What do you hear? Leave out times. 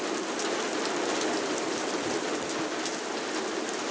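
Torrential rain in a thunderstorm downpour, heard from under a bus shelter: a dense, steady hiss of heavy rainfall full of small drop taps.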